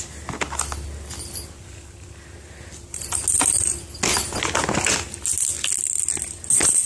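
A cat toy jingling and rattling in quick bursts as a cat bats and wrestles with it, starting about three seconds in, with two sharp knocks.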